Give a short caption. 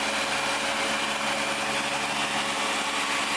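Ford 4000 farm tractor engine running as the tractor drives.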